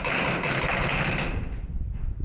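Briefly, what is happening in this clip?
Paintball markers firing in quick strings of sharp pops that echo in a large hall.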